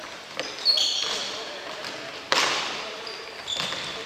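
Indoor futsal play on a wooden gym floor: shoes squeak briefly about a second in, then the ball is struck with a sharp, loud thud about two and a half seconds in, ringing in a large hall, and there is a smaller knock near the end.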